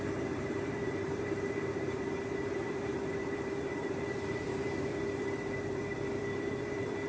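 Large metal lathe running steadily with its chuck and workpiece spinning: an even machine noise carrying a constant mid-pitched hum and a thin, high, steady whine.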